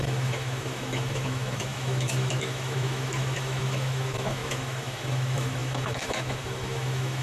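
A steady low hum, with a sharp click about two seconds in and a quick cluster of clicks a little after six seconds, as a gas stove's burner knob and igniter are worked.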